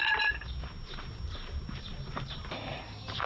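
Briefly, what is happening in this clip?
Workshop clatter from a trolley jack being set under a motorcycle and pumped to lift its front wheel off the ground: a run of metallic clicks and knocks.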